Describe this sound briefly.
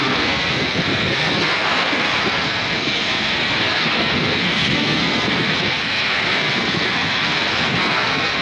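Small sea waves washing onto a sandy beach, with wind buffeting the microphone in an uneven low rumble.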